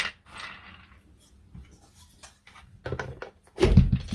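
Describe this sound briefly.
Clicks, taps and knocks of a Makita cordless angle grinder being put back together by hand: metal parts fitted together and set down on a wooden bench.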